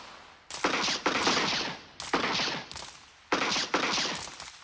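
Gunfire: about five loud shots, each a sharp crack with a trailing echo, coming in pairs roughly a second apart.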